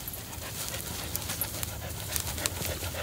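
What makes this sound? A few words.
dog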